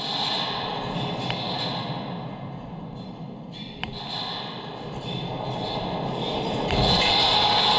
Salida al puerto con materiales un día de tormenta - contact microphone
1 April 2013, 12:33